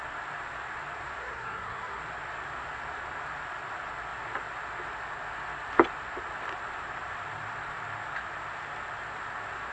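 Steady faint hiss with a few soft clicks of a tarot deck being cut and handled on a cloth-covered table. The sharpest click comes about five and a half seconds in.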